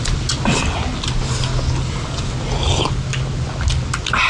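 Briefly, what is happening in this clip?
Close-up eating sounds: lip smacking and chewing of rice and fish eaten by hand, with scattered small clicks and a few short mouth-noise bursts.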